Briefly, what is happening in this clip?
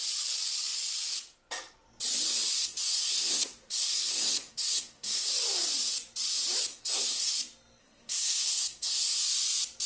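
An airbrush spraying paint in many short bursts: a steady hiss of compressed air that starts and stops each time the trigger is pressed and released, with brief gaps between bursts.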